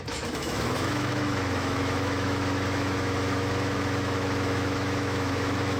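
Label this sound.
lawn mower engine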